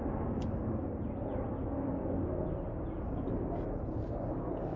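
Steady low rumble of background noise with no distinct event, and a faint click about half a second in and a couple more near the end.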